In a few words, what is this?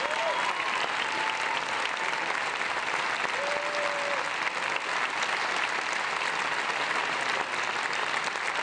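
audience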